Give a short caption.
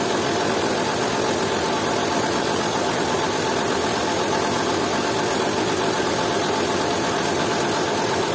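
Jiangdong 8 hp single-cylinder diesel engine running steadily under load, belt-driving a coffee mill that is grinding dried coffee.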